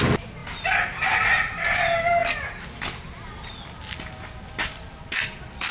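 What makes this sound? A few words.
rooster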